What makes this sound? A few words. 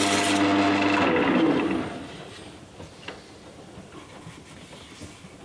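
lathe and bandsaw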